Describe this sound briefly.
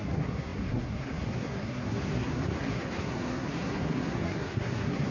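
Heavy downpour.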